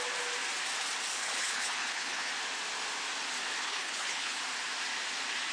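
Steady, even rushing noise of a train in motion, mixed with rain.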